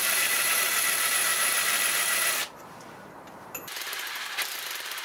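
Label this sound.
hammer drill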